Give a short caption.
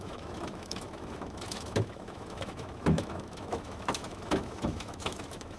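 Heavy thunderstorm downpour hissing steadily on a road and a parked car, with irregular sharp knocks of hailstones striking close by.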